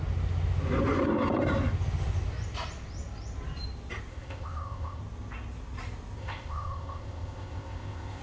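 Short bird chirps every couple of seconds over a steady low hum, with one louder, rough sound lasting under a second about a second in.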